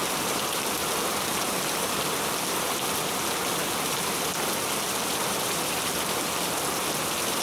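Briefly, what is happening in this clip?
Steady rain from a thunderstorm falling without a break: an even hiss with faint scattered drop ticks.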